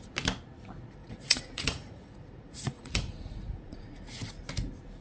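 Trading cards from a Magic: The Gathering deck being slid off the front of the stack and tucked behind, one at a time, giving a string of light card clicks and snaps, roughly in pairs about every second and a half.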